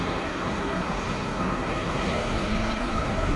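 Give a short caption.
Jet engines of an Airbus A320neo (A320-271N) running at a steady, unchanging pitch: an even jet roar with a continuous high whine over it.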